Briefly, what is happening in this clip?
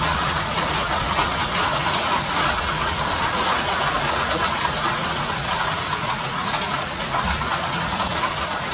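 Torrential downpour: a steady, loud hiss of heavy rain falling and splashing on a roof, with a low rumble underneath.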